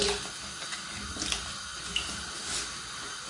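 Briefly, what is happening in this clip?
Pieces of peeled potato dropped by hand into a pot of water.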